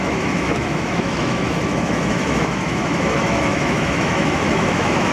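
Steady hum and rush of a metro train car standing at a platform with its doors open, with the station's noise coming in through the doorway.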